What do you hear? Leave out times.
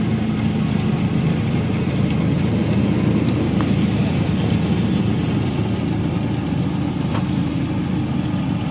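ISEKI rice combine harvester's diesel engine running steadily as the machine works through the paddy, with the steady hum of its machinery.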